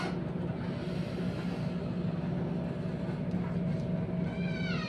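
A steady low background hum throughout. Near the end comes a short high cry that glides down in pitch, like an animal's or a child's call.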